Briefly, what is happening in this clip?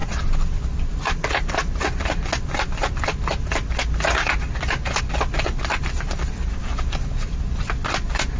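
A deck of tarot cards being shuffled by hand.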